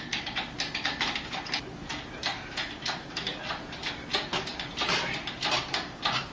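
Hand-pumped hydraulic engine hoist lifting an engine on chains: rapid, uneven clicking and clanking from the pump handle and ram, several strokes a second.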